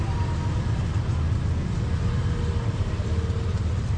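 Steady low rumble of street traffic with idling engines.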